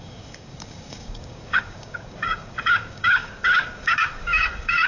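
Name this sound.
turkey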